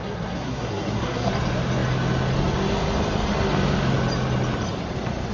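A car's engine and road noise heard from the moving car at low speed, the engine note climbing slightly and then easing off.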